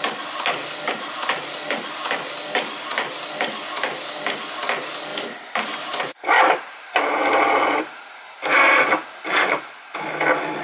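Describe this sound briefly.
Epson EcoTank ET-2821 inkjet printer printing a full sheet: the print head shuttles back and forth in a steady rhythm of passes with light regular ticks as the paper feeds through.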